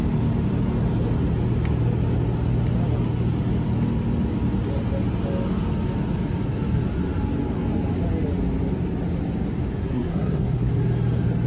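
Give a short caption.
Inside a moving Scania K310IB city bus: the engine running and the road rumble steady, the engine note swelling and easing a little as the bus drives on.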